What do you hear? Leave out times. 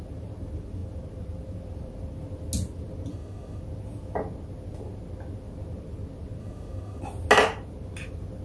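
A metal spoon clinks and taps against a small ceramic dish a few times as oyster sauce is spooned into it.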